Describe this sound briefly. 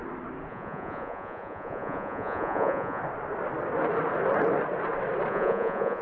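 Saab JAS-39 Gripen's Volvo RM12 afterburning turbofan, jet noise of a fighter flying a display overhead.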